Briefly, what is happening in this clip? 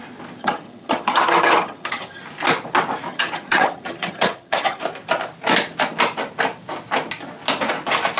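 Rapid, irregular plastic clicking and rattling as a Buzz Bee Panther toy dart blaster is handled.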